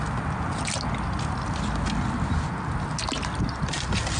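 Halved onions being handled and dropped into a pot of liquid: a few sharp taps and soft wet knocks over a steady low rumble.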